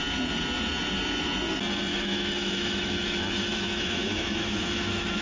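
Radio-controlled Wedico Cat 966 scale wheel loader running, its electric motors and hydraulic pump giving a steady mechanical whine. A steadier hum comes in about one and a half seconds in.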